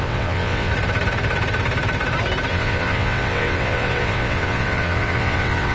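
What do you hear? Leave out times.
Mahindra 475 DI tractor's diesel engine running under load as it tows a mud-stuck bus.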